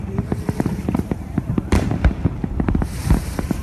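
Aerial firework shells bursting in quick, irregular succession: many sharp bangs and crackles over a low rumble, with a brief hissing crackle near the end.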